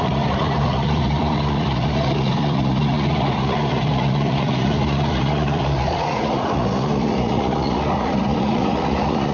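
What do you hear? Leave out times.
Cessna 172's piston engine and propeller running steadily at cruise, heard inside the cabin as a loud, even drone with airflow noise.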